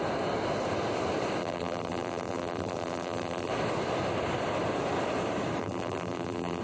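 Jetboil MightyMo regulated canister stove's burner burning at full power: a steady rushing flame noise that stops abruptly near the end.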